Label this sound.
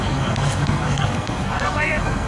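outdoor ambience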